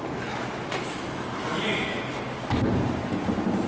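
Gym noise during a burpee box-jump workout: background voices and movement on rubber flooring. About two-thirds of the way in, a sudden louder, deeper, uneven stretch of noise begins.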